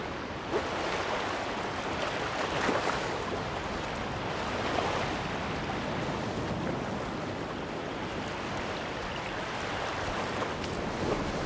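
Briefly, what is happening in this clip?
Gentle surf washing up over a sandy beach and drawing back, a steady rush of water that swells a few times.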